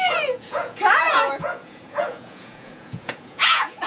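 Young girls' short, high-pitched yelps and whiny squeals, four in a row with quiet gaps between, the pitch bending and falling within each cry.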